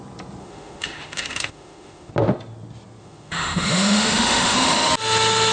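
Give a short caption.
Small electric power screwdriver running in short bursts, removing screws from a Traxxas TRX-4 plastic axle.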